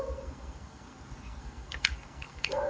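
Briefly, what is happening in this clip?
Scattered small clicks and scrapes of hands pushing a damp-proofing rod into a hole drilled in a brick-and-stone wall.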